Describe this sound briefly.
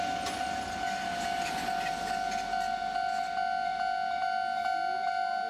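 Japanese railway level-crossing warning bell ringing steadily, signalling an approaching train as the crossing closes.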